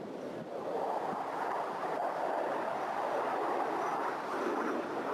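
Jet engine noise of an F-16 in flight at a distance, a steady rushing sound that swells about half a second in and then holds.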